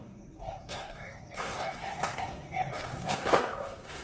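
Strange sounds likened to a monkey's: a steady held tone from about half a second in until about three seconds, with hissing, crackling noise and a few sharp clicks over it.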